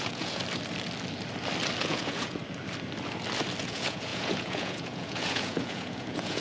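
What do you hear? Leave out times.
Black plastic trash bag crinkling and rustling as it is gripped and pulled open by hand, with frequent short crackles and a few knocks.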